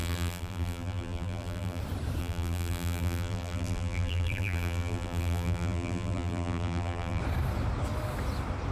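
Steady low background rumble, with a short high chirp, like a bird's, about four seconds in.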